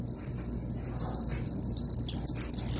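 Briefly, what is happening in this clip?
Soy sauce pouring from a bottle into a glass bowl, a quiet liquid pour over a steady low hum.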